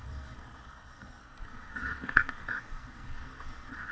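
Side-by-side UTV engine running at low speed with a steady low rumble, pulling up beside a fuel pump; a single sharp knock about two and a half seconds in.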